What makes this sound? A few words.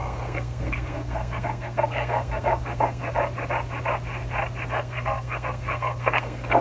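scissors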